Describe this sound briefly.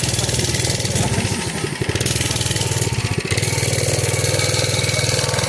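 Mini bike's small engine running as the bike rides along. It steadies.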